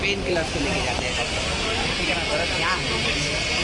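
Indistinct voices of people talking over a steady background rumble.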